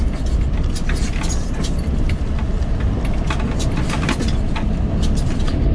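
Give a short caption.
Inside the cab of a Volvo FM 500 truck under way: the diesel engine and road noise make a steady low rumble.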